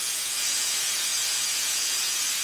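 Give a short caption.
Steady, loud hiss of a jet from a hose-fed lance aimed at a boat's hull at the waterline.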